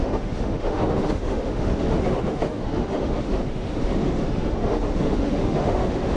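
Yamaha FZ-S V3's single-cylinder engine and tyres at riding speed, heard under steady wind rush on the rider's microphone.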